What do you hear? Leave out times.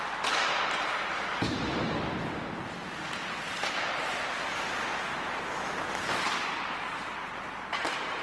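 Ice hockey play on an indoor rink: skate blades scraping across the ice in a rising and falling hiss, with a few sharp knocks of sticks, puck and boards.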